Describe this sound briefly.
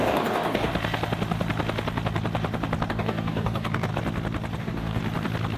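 Bell AH-1F Cobra helicopter in flight: its two-bladed main rotor beating in a fast, even rhythm over the steady hum of its turboshaft engine.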